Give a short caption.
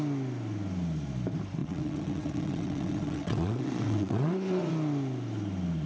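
2014 SRT Viper GTS's 8.4-litre V10 free-revving through its side-exit exhausts. It gives quick throttle blips in groups of three or four, each one rising and falling back, and settles to a steady idle between groups.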